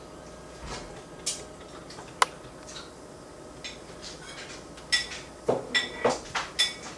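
Scattered light clinks and taps of dishes and cutlery, with one sharp clink about two seconds in and a cluster of several ringing clinks between about four and a half and six and a half seconds in.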